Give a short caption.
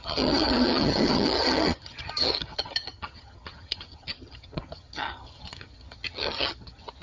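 Close-miked mukbang eating sounds.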